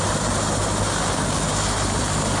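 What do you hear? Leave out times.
Eurocopter AS350 B2 A-Star helicopter running on the ground, its single turboshaft engine and turning main rotor making a steady, continuous noise.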